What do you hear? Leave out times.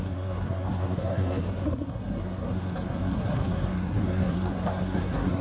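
Hyundai Robex 290LC-3 long-reach excavator's diesel engine running under load with its hydraulics working as the long boom is raised, lowered and swung: a steady low drone with a whine that comes and goes.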